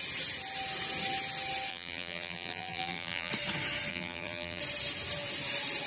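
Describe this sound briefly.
Gas brazing torch flame hissing steadily while the copper discharge and suction lines are brazed onto a replacement refrigerator compressor.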